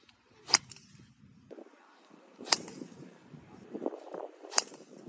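Driver clubhead striking a golf ball off a tee: three sharp cracks about two seconds apart.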